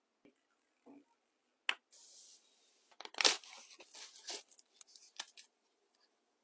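Phone case packaging being handled and opened: a run of paper and plastic rustling, crinkling and tearing with several sharp clicks, loudest about three and a half seconds in.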